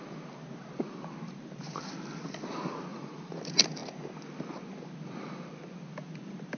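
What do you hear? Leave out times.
Sticks and brush being handled and moved by hand: scattered rustling with several sharp cracks and snaps.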